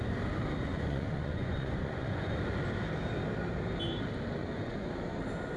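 Motorcycle engine running steadily with a dense low rumble, heard close up from the rider's camera.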